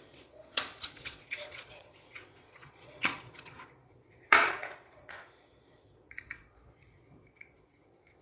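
Sharp clicks and knocks of handling a small plastic wifi smart-switch module and a screwdriver, the loudest about four seconds in, followed by fainter ticks.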